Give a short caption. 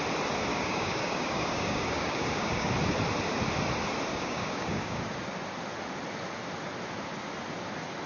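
Shallow river water running over a gravel bed: a steady rushing hiss.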